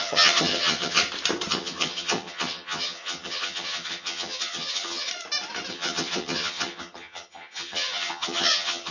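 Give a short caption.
A dog's squeaky plush toy squeaking rapidly over and over as a small dog bites and shakes it, in long runs with a few short pauses.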